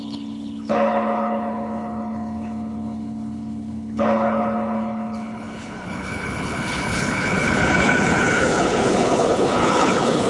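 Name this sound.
church bell, freight train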